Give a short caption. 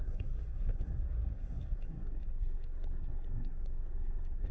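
Inside a car creeping through heavy traffic: a steady low rumble of road and drivetrain.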